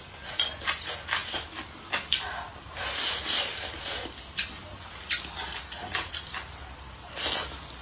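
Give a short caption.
Eating sounds: wet chewing and lip smacks as rice and braised pork are eaten, with many short sharp clicks scattered irregularly.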